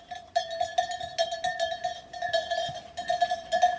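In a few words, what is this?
cowbell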